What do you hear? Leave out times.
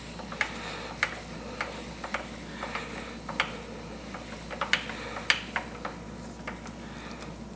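Headstock of a benchtop round-column milling machine being cranked by hand along its rack on the column, its clamp bolts slackened: scattered light metallic clicks and ticks.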